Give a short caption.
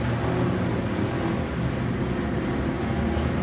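Motorcycle and car engines running slowly in the street, a steady low rumble, with brief hissing rushes a few times.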